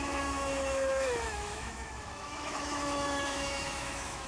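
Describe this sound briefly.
X-Blaze RC speedboat's water-cooled brushless outrunner motor whining at speed, with the hiss of its spray.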